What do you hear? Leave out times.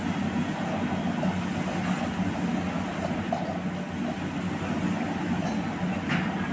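Vegetables stir-frying in a steel wok over a high gas flame: a steady rushing burner noise with sizzling, and the steel ladle now and then scraping and clinking against the wok.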